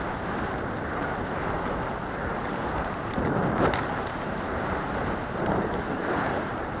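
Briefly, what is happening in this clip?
Wind rushing over the microphone of a model rocket's onboard camera as the rocket comes down, a steady noise with occasional louder gusts.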